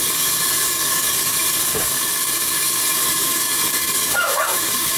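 Beef steaks sizzling in fat inside a lidded metal roaster on a hob giving off residual heat: a steady hiss of frying and steam.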